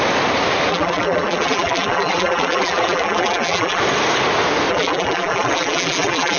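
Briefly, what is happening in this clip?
Empty autorack freight cars rolling past at speed: the steady noise of steel wheels running on rail, with a faint high wheel squeal.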